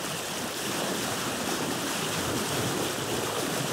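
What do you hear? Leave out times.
A steady rushing noise that swells and eases slowly, with no distinct tones in it.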